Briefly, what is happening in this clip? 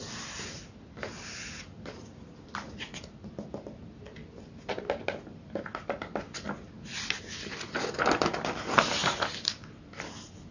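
Glossy magazine pages being turned by hand.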